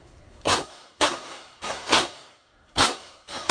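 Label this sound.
gunshot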